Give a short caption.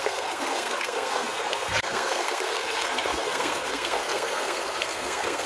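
Shallow river running over rocks and small rapids: a steady rush of flowing water.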